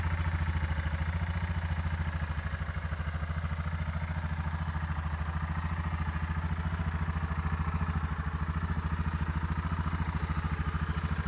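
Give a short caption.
Yamaha Wolverine 450 ATV's single-cylinder four-stroke engine idling steadily.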